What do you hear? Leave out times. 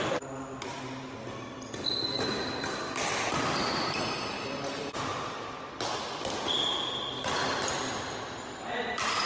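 Badminton doubles rally in a reverberant hall: rackets striking the shuttlecock again and again, each hit echoing, with short high squeaks of shoes on the wooden court floor.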